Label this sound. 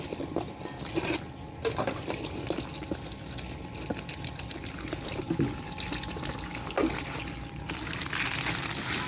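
running water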